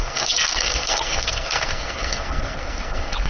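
Foil wrapper of a Panini Mosaic baseball card pack crinkling and tearing as it is pulled open by hand, in faint scattered crackles.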